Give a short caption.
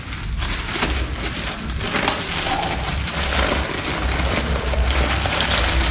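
Plastic shipping mailer crinkling and tearing as it is ripped open by hand, a dense, uneven crackle.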